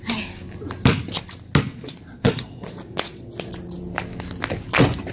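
A basketball bouncing: three sharp bounces about two-thirds of a second apart, then two more knocks close together near the end as the ball is shot and comes down.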